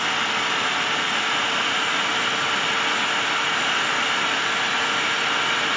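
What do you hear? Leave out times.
Angle grinder fitted with a wire cup brush running steadily against rusted refrigerator sheet metal, scouring off the rust.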